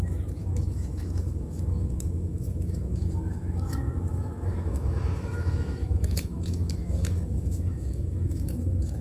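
Thin craft paper being folded and creased by hand: small, scattered crinkles and clicks of paper handling over a steady low hum.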